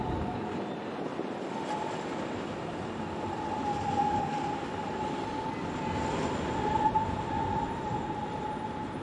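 Alstom Citadis tram passing at low speed, with a steady high whine over the rumble of its running.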